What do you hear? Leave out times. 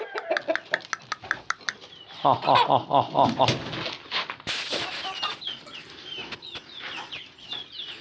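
Domestic pigeons cooing and flapping their wings as they crowd a bowl of grain.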